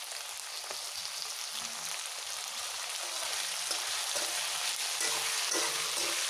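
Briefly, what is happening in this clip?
Pigeon meat and potato pieces dropped into hot oil in an aluminium kadai, sizzling the moment they land. They go on frying with a steady sizzle while a wooden spatula stirs and scrapes them, with frequent clicks against the pan.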